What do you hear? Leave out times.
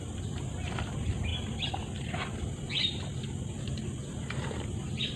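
Close slurping and chewing of bakso noodles and meatballs, with a plastic fork clicking now and then against the bowl. Birds chirp in the background over a steady low outdoor hum.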